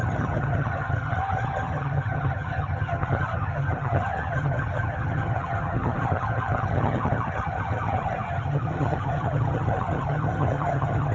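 Huge outdoor DJ box sound system of stacked speaker cabinets blasting a siren-effect competition track. Rapid falling siren-like tones repeat several times a second over a loud, deep bass drone.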